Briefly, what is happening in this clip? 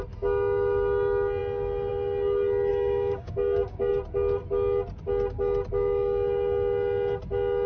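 Car horn with two pitches sounding together, honked over and over.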